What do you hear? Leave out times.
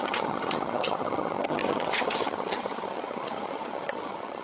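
Ceiling fan running with a steady whir.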